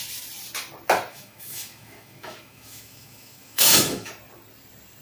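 A portable gas stove being lit: one sharp ignition snap with a brief rush of gas catching about three and a half seconds in, the loudest sound. Before it come a few light knocks of a wok and utensils being set down.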